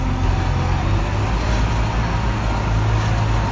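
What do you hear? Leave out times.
JCB 3DX backhoe loader's diesel engine running hard as it works, its note rising and falling with the load, with a whine that glides up and down in pitch.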